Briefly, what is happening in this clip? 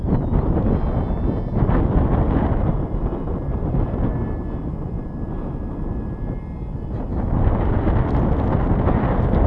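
Strong wind rumble on the microphone.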